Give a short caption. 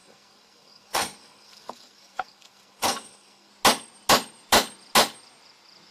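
Hammer driving steel nails into a wooden tabletop: sharp metallic strikes with a brief ring, mostly in quick groups of two to four with short pauses between.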